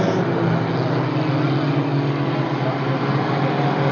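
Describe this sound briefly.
A pack of compact stock race cars running at speed on a paved short oval, several engines sounding together with pitches wavering up and down.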